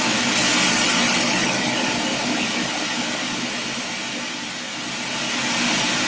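Pink noise from the Smaart Di signal generator playing through the sound system at about 87 dB SPL: an even, full-range rushing noise that dips slightly about four and a half seconds in.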